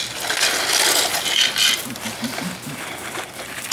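Small gravel stones clattering as a plastic toy excavator's bucket scrapes them up and tips them into a plastic toy dump truck, with a few sharp clicks of plastic parts knocking together. The rattle of rocks comes about a second in and lasts about a second.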